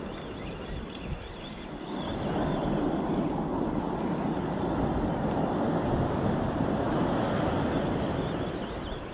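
Sea waves washing onto the beach with wind buffeting the microphone; the surf swells louder about two and a half seconds in and eases off near the end.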